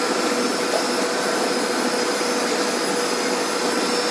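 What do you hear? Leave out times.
Pureatic N5 robot vacuum-mop running in mopping mode: a steady whir from its fan and motors, with a constant mid-pitched hum.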